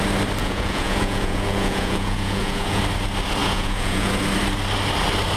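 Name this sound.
aircraft, wind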